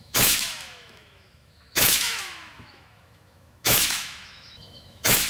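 Skout Epoch .30 PCP air rifle being fired: four sharp reports about two seconds apart, each trailing off over about a second. This is a group shot with the barrel indexed to the 6 o'clock position.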